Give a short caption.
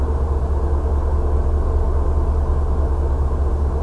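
Steady low rumble of an MBTA commuter train of bilevel coaches slowing to a stand, heard from inside a stopped vehicle.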